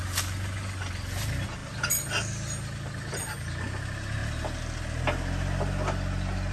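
A vehicle engine idling steadily as a low drone, its pitch shifting slightly a few times, while a few light clicks and knocks come from a tow strap being hooked to the front of the car.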